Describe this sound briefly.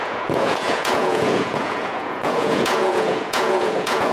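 Rifle shots at an outdoor range.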